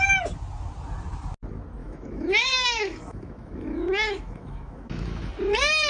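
Two cats meowing: one short meow, then three meows from a second cat, each rising and then falling in pitch, the middle one shorter.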